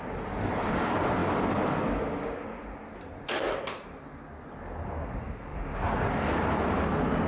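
Metal tool clinks and handling noise on an alloy wheel clamped in a tyre changer, with one sharp metallic clink about three and a half seconds in. Under it a rushing hiss swells and fades twice.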